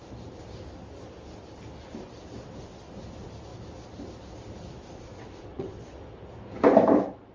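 A duster rubbing across a whiteboard, wiping off marker writing as a steady scrubbing hiss. Near the end there is a short loud burst of a man's voice.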